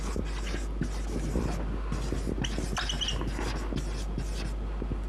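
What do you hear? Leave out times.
Marker pen writing on a whiteboard: irregular taps and short scratchy strokes as letters are drawn.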